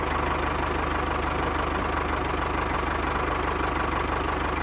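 A small motor running steadily, with a fast, even rattle under a steady mid-pitched whine.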